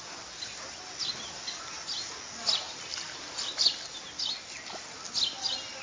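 Rural outdoor ambience: a steady high-pitched insect drone with small birds chirping in short, sharp notes, a dozen or so, at irregular intervals.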